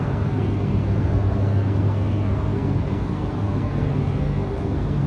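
Steady low hum from a standing E3 series shinkansen set at a station platform, with a few held low tones, under murmuring voices on the platform.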